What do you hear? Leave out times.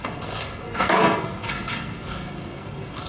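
Close-miked eating sounds: chewing and mouth clicks over a mouthful of saucy baked pasta, and a metal spoon scooping in an aluminium foil tray. Several short clicks.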